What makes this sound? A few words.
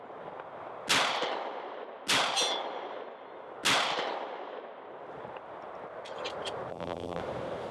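pistol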